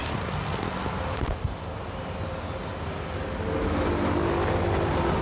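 Ford Everest's 2.5 TDCi turbodiesel engine idling, growing louder about two thirds of the way through. A single sharp knock about one and a half seconds in.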